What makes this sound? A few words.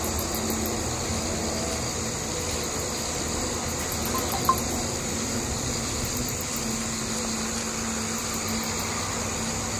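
insects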